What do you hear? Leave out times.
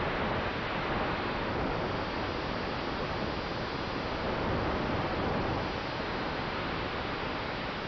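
Steady rushing noise of wind and the motor on the onboard camera of a large-scale model biplane in flight, with a faint steady tone running underneath.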